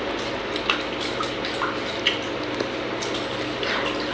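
A hand mixing and squeezing watery pakhala rice in a steel bowl: soft wet squelches and drips with small clicks against the bowl, scattered every second or so over a steady background hum.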